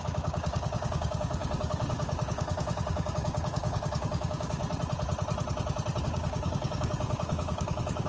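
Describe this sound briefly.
Boat engine running steadily at an even speed, with a fast regular pulse.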